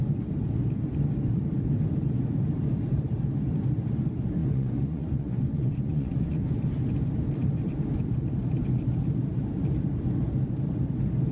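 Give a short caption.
Cabin noise of an Airbus A330-300 on its takeoff roll: its Rolls-Royce Trent 700 engines at takeoff thrust and the wheels rolling fast on the runway make one steady, loud, deep roar.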